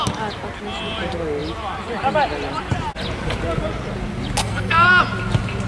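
Children and adults calling and shouting on a youth football pitch, loudest in a high shout about five seconds in, with a few sharp knocks of the ball being kicked.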